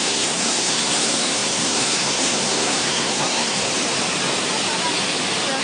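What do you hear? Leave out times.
Air-bubble fruit and vegetable washing machine running: a steady, loud rush of water from the spray nozzles and air bubbling through the wash tank.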